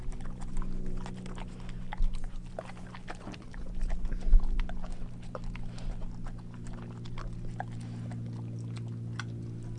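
A dog chewing and crunching raw chicken, with a rapid, irregular run of wet crunches and snaps, heaviest around the middle. A steady low hum runs underneath.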